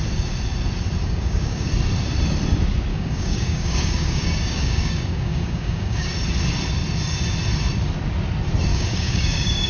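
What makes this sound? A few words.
freight train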